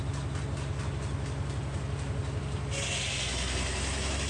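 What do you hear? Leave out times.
Vintage Frick circular sawmill, driven by a Minneapolis-Moline six-cylinder 605 cubic inch engine, ripping a hickory log.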